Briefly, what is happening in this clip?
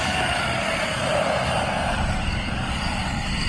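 Electric motors of two 4WD radio-controlled cars, a 1/14 Team Associated Reflex 14B buggy and a 1/10 Redcat Blackout XTE Pro brushless monster truck, whining as they race, the pitch rising and falling with the throttle.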